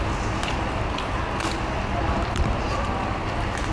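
Light clicks and one sharper knock, about two and a half seconds in, from handling food and dishes while eating, over a steady background hiss.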